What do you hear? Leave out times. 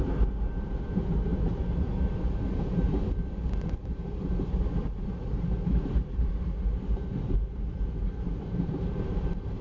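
Empty oil-train tank cars rolling past, a steady rumble of steel wheels on rail.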